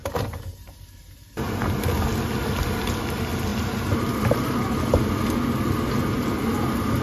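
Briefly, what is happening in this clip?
Chef's knife chopping luncheon meat on a plastic cutting board.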